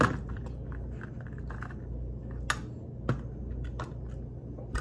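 Scattered sharp clicks and light knocks of small objects and tableware handled on a dining table. The loudest click comes right at the start, with others about two and a half, three and a quarter, and five seconds in, and fainter ticks between.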